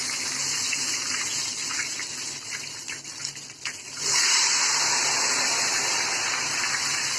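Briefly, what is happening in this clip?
Ghevar batter frying in very hot oil on a high flame: loud, steady sizzling and bubbling.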